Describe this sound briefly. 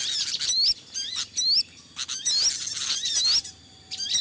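Bird-lure recording for trapping small birds: a dense chorus of many small birds chirping and twittering rapidly at high pitch, mixed together into a constant noisy din.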